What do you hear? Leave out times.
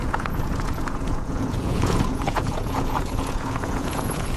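An e-mountain bike rattling down a rough forest trail: irregular knocks and clatter from the frame, chain and tyres over roots and stones, over a steady low rumble.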